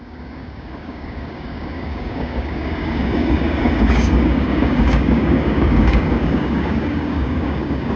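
Pesa Swing low-floor tram approaching and passing close by, its rumble growing louder and peaking as it goes past, with three sharp clicks about a second apart at the loudest point.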